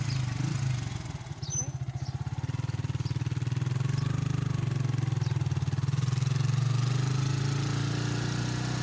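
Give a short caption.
Motorcycle engine running steadily under load on an uphill ride, heard from the bike itself.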